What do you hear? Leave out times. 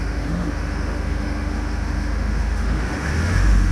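Street traffic noise.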